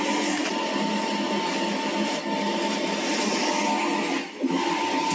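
A steady machine hum with a faint high whine running through it, dipping briefly about four and a half seconds in.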